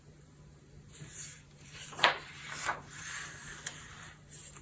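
A paperback picture book's page being turned by hand: a soft paper swish with a sharp tap about two seconds in and a lighter one just after, over a faint steady hum.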